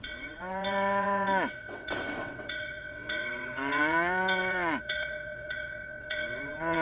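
Cattle mooing three times, each moo long and dropping in pitch at its end. Under the moos a bell is struck in a steady beat, about every half to two-thirds of a second, its ringing carrying between strikes.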